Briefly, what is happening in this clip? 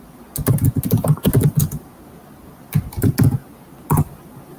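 Computer keyboard typing in three short bursts.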